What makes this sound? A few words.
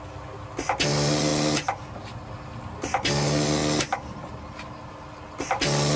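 seeder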